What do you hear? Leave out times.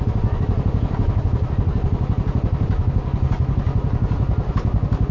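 Engine of the vehicle carrying the camera running steadily at cruising speed, with a deep, even rumble.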